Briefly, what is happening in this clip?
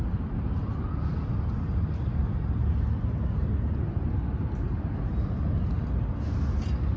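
Steady low outdoor rumble, with a few faint bird chirps now and then.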